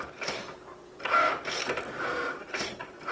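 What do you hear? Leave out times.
Cricut Maker drawing with its pen: the carriage and mat-feed motors whir in short stop-start bursts whose pitch changes from move to move, with clicks between moves.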